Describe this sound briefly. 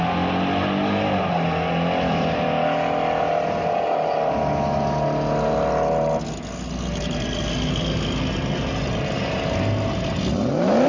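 Ford SVT Lightning pickups' V8 engines idling at the drag-strip start line.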